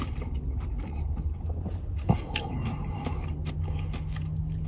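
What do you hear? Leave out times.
A person chewing a mouthful of burger: faint soft mouth clicks.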